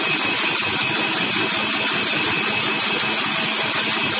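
Electric blender motor running steadily, blending egg with soybean oil as the oil is trickled in to make mayonnaise.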